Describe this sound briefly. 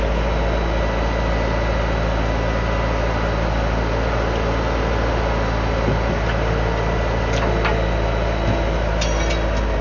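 Compact track loader's diesel engine running steadily at a constant speed.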